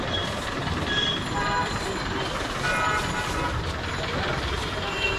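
Busy street noise: a steady traffic rumble with people chattering in the background and a few short horn toots.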